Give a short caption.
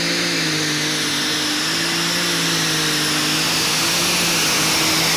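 Pulling tractor's engine running hard under load through a pull.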